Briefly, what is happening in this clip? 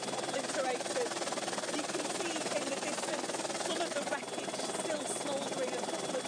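A voice talking throughout over the steady drone of a helicopter in flight, heard from inside the cabin.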